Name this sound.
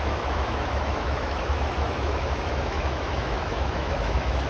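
stream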